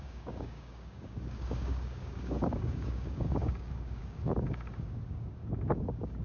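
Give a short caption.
A 115 hp four-stroke outboard motor running as the boat crosses choppy water, with wind on the microphone.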